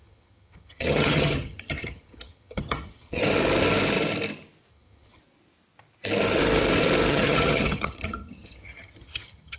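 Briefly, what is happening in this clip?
Domestic sewing machine stitching through fabric in four short runs, each a fast, even chatter of stitches.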